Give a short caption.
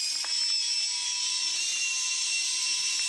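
The small electric drive motor of a scale-model Arjun Novo tractor runs with a steady, drill-like whine as the model pulls a loaded trolley, with a few faint clicks.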